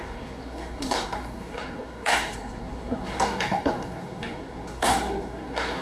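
Plastic front grille of a Britânia Mega Turbo 40 pedestal fan being pressed onto the rear grille by hand: light plastic clicks and rattles, with two sharper snaps about two seconds in and about five seconds in as its edge is seated.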